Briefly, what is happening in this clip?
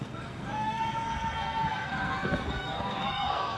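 Football spectators shouting during a play, with long drawn-out yells.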